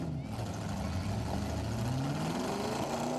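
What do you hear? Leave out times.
Demolition derby truck's engine heard from inside its stripped cab, revving up and easing off again and again, loud throughout.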